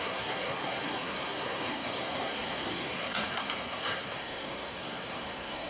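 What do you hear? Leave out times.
Hino Rainbow II city bus's diesel engine fading steadily as the bus pulls away from the stop.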